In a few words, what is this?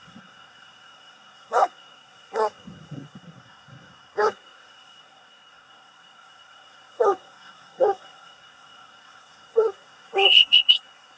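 dog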